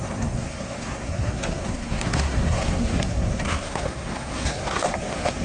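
Cooking noises: scattered light taps and clinks of utensils and cookware, over a faint steady hum.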